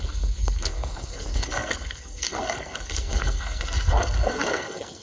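Shallow river water trickling and sloshing, with scattered light splashes, over a low rumble that stops about four and a half seconds in.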